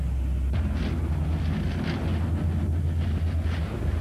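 Sport-fishing boat's engines running hard with a steady low rumble, mixed with rushing, surging water and wind buffeting the microphone, as the boat backs down on a hooked fish.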